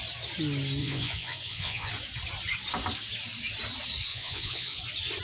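A flock of young broiler chickens peeping and chirping continuously, many overlapping high chirps, with one short low-pitched sound about half a second in.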